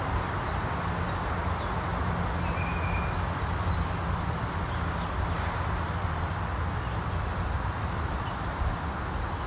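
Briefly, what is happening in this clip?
Outdoor ambience: a steady low rumble.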